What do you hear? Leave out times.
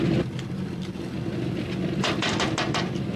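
Car engine running at low speed with a steady rumble.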